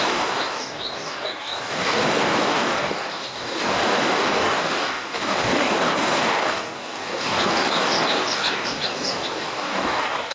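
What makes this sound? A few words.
waves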